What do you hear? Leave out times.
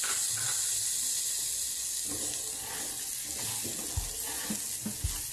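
Rice and green peas frying in oil in a pressure cooker, sizzling as the peas go in and are stirred with a wooden spatula. It opens with a clink.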